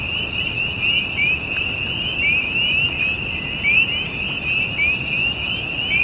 Canada Geese come out of the dark to fly over our heads and into the lake. You can hear the trout jumping and the winnowing of the Snipe overhead. Location, Gareloach Lake, Pictou Co.